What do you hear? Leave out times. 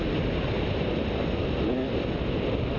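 Dirt bike engine ridden hard, its pitch climbing as it revs and dropping back at each gear change, over and over, with a steady rush of wind noise on the helmet-mounted microphone.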